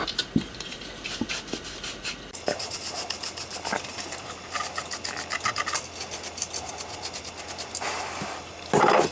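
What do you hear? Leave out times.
Laptop cooling fan being cleaned. First comes the light scratching of a brush over the fan and heatsink.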